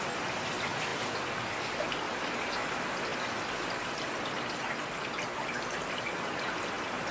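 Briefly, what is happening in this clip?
Heavy rain falling steadily, an even hiss with scattered sharper drop ticks.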